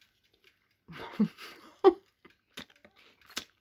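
Someone eating pizza: a short stretch of crunching and chewing with a brief murmur of voice, followed by a few sharp clicks.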